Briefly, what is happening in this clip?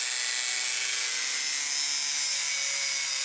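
Angle grinder with a cutting disc trimming through the cured fibreglass edge of a moulding.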